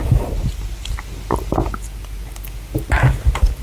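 A person swallowing sips of water close to the microphone, with scattered wet mouth and lip clicks.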